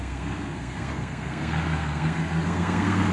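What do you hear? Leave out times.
Toyota FJ Cruiser's V6 engine revving under load as it climbs a steep, rutted dirt track.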